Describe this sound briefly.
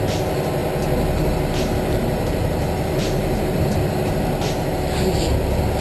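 Party boat's engine running steadily.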